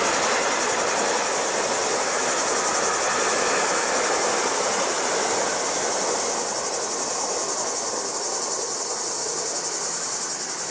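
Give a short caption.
Electric locomotive's horn sounding a quick series of short blasts.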